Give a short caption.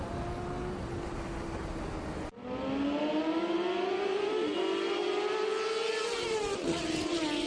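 Sport motorcycle engine at speed, its pitch climbing in long sweeps as it accelerates and dropping back at gear changes, with wind rushing over the microphone.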